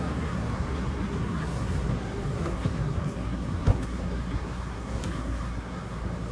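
Steady low hum of running machinery, with a single footstep thump on the companionway steps about four seconds in.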